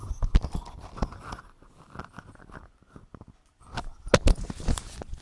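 Grated bottle gourd squeezed by hand over a steel bowl: irregular wet squishing and dripping water, with several sharp knocks, the loudest a little after the middle.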